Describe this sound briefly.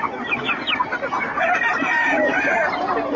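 A flock of young gamefowl chickens clucking and calling, many birds at once with short overlapping calls, some of them quick high rising or falling notes.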